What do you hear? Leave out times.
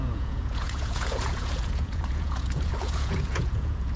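A small striped bass thrashing and splashing at the water's surface beside the boat as it is reeled in: a run of quick splashes and slaps over a steady low rumble.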